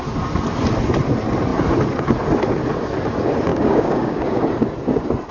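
Wind buffeting the microphone: a loud, continuous, gusting low rumble that eases off near the end.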